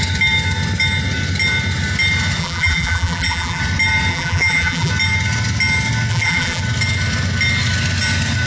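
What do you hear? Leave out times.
BNSF diesel locomotives pulling a loaded rock train away from a standstill and up a grade, with a steady deep engine rumble. The lead unit's multi-chime air horn sounds the crossing signal.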